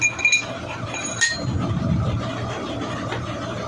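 Steel gearbox gears knocking against each other as they are handled: three quick metallic clinks with a short ring near the start, a sharper clink about one and a half seconds in, then a duller low scrape of metal on metal.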